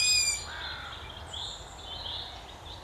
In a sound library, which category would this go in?
Soundscapes > Nature